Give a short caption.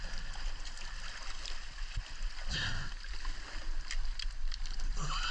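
Sea water sloshing and splashing around rocks, with several short knocks and clatters as a dive float and speargun are brought up and set down on the rock.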